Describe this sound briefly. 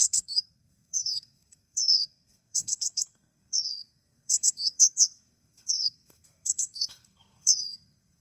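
Sunbird (kolibri daun) calling without pause.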